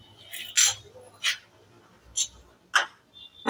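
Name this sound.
clicks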